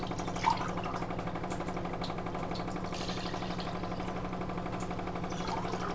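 Water poured from a steel tumbler into an aluminium pressure cooker of rice and chicken, splashing into the liquid in a few separate pours as water is added for cooking biryani rice. A steady electric hum runs underneath.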